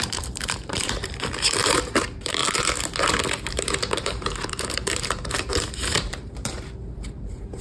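Foil wrapper of a Pokémon booster pack crinkling and tearing as it is pulled open, loudest about one and a half and two and a half seconds in. Softer rustling and small clicks follow as the cards are slid out of the wrapper and handled.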